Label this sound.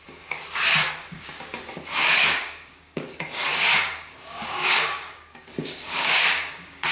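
putty knife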